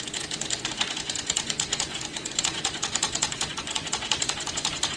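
Rapid, irregular clicking, many clicks a second, over a steady low hum.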